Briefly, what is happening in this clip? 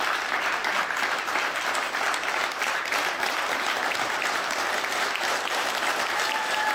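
A standing audience of a few dozen people clapping hard in sustained applause.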